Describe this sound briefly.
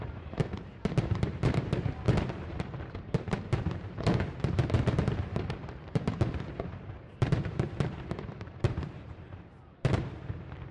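Aerial firework shells bursting in quick succession, sharp booms and cracks over a rolling rumble.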